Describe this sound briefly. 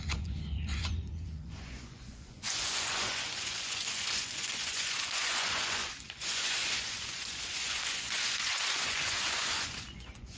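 Small carving knife whittling a hardwood shaft: a series of short, sharp slicing clicks over a low steady hum.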